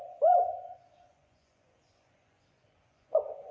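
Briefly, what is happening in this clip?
Spotted dove cooing.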